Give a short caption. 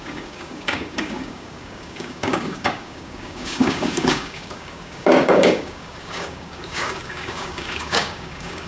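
Powdered tile adhesive tipped into a plastic bucket of water and stirred by hand with a wooden stick: irregular wet scrapes, sloshes and knocks of the stick against the bucket.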